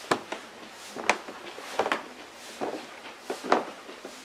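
Footsteps climbing carpeted stairs and walking on: a series of dull, irregular steps a little under a second apart.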